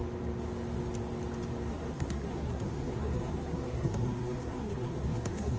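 Laptop keyboard typing: scattered, irregular keystrokes, faint against a steady low room hum with several fixed tones.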